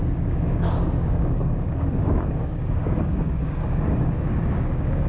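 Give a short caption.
Dodge Ram 3500 pickup driving on a dirt road, picked up by a camera on the hood: a steady low engine and tyre rumble under wind buffeting the microphone, with scattered clicks and knocks from gravel and bumps.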